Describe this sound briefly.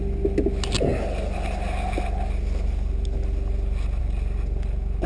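Steady low drone of an idling vehicle engine.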